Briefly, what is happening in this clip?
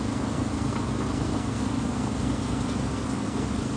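The Tuula II wooden water bus's engine running steadily, heard from the deck as a constant low drone with a strong steady hum.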